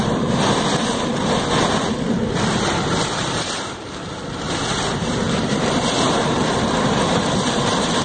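Heavy wind-driven thunderstorm rain hitting a car's roof and windshield, heard from inside the car: a steady, dense rush that eases briefly about three and a half seconds in.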